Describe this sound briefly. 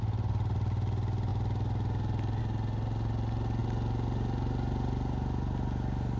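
Royal Enfield Himalayan's single-cylinder engine running steadily under way, heard from the rider's seat.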